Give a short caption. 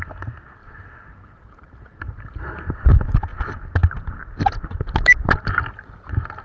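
Sea water splashing and sloshing against a body-mounted action camera during kitesurfing.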